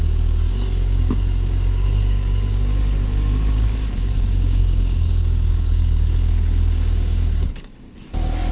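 Suzuki GSX-S750's inline-four engine running at low speed and idling, a steady low note. The sound drops away briefly near the end, then carries on.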